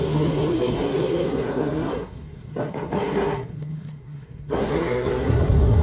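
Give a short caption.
Motorized pesticide sprayer running with a steady hum of several pitches while insecticide is sprayed from a hose wand, the hiss of the spray on top.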